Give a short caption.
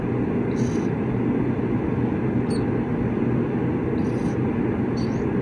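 Baby killdeer chicks peeping.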